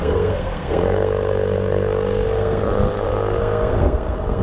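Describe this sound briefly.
Puch Maxi Luxe moped's 50cc two-stroke engine through a Puch Radical sidebleed expansion pipe, pulling away.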